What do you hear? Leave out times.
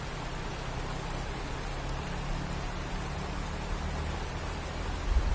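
Steady hiss of rain falling.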